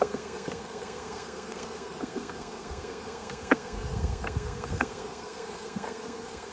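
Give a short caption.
A swarm of honeybees buzzing around an open hive in a steady hum.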